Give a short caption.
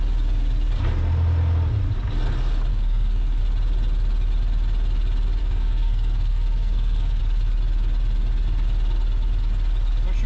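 Small fishing boat's engine running steadily.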